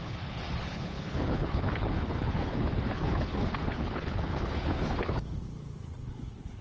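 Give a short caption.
Wind buffeting the microphone over a motor scooter's engine while riding along a road.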